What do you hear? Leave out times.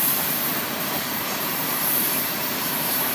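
Freight train of covered hoppers and tank cars rolling past close by: a steady rumble of steel wheels on the rails that starts suddenly and holds at an even level.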